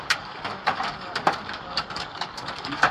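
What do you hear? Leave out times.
Heavy rain mixed with large hailstones, ping-pong to golf-ball size, pelting a street, lawn and shrubs. A steady hiss of rain is crossed by many sharp, irregular clicks and cracks of individual hail strikes.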